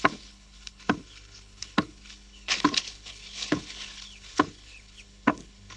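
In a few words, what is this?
impacts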